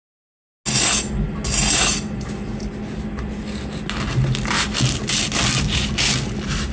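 A knife cutting through a crisp, pan-toasted tortilla wrap folded over an egg filling. After about a second and a half of silence come two loud crunches, then a run of short crisp crackles as the blade works through the crust.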